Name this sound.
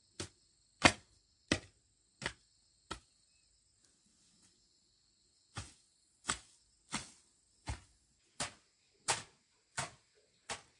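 hoe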